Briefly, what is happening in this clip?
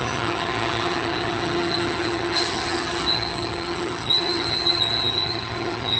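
Bombardier bilevel commuter coaches rolling slowly past as the train arrives, a steady rumble with a constant low hum.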